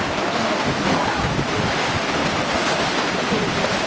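Whitewater rapids rushing and splashing around rocks and past a river boat, a steady loud rush, with wind buffeting the microphone.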